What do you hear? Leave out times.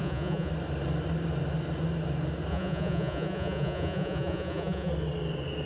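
Harrison lathe running with a steady motor and gearbox hum as it turns a locomotive cylinder in a four-jaw chuck, taking a thin facing skim off the cylinder's end.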